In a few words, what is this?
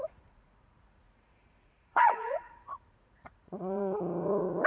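dog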